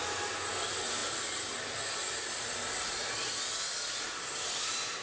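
Electric motors of MST RRX-D 2WD radio-controlled drift cars whining steadily as the cars drift together, mixed with a loud, even hiss.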